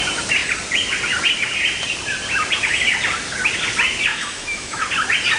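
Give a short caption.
Birds chirping continuously in the background, a dense run of short, high chirps with no single call standing out.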